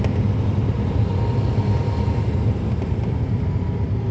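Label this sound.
bus engine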